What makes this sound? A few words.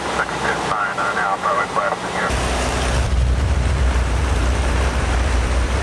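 airplane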